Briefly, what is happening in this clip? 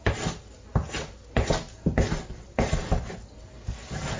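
Wooden spoon folding thick fruit cake batter in a plastic mixing bowl.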